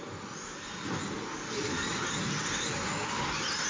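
1/10-scale electric RC buggies with 17.5-turn brushless motors racing on carpet: the motors' high whines rise and fall as cars pass, over steady tyre and running noise. There is one sharp knock near the end.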